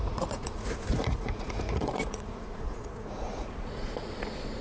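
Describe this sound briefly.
A wooden Bienenkiste hive box being opened: wood and metal fittings knock and click as its floor panel is worked loose.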